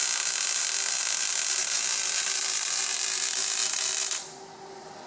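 MAG (gas metal arc) welding arc crackling and hissing steadily during a vertical-up weld pass on thick steel plate, then cutting off abruptly about four and a half seconds in. A faint steady hum carries on underneath.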